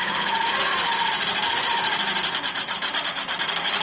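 Block Rockit quilting machine stitching steadily at its lower speed: a fast, even mechanical chatter of the needle running through fabric.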